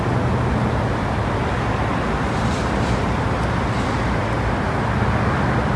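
Steady low outdoor rumble of background noise, even throughout with no distinct events.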